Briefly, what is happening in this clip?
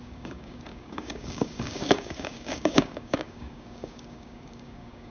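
Rustling and crinkling of an insulated lunch bag's woven foil lining as a lunchbox is handled inside it, with small clicks and knocks.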